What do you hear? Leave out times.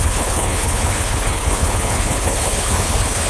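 Large band sawmill running with a steady low drone.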